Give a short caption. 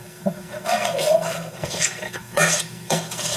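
A spoon clinking and scraping against a stainless steel mixing bowl and a metal muffin tin as batter is scooped into the cups: irregular sharp clinks with softer scraping between them.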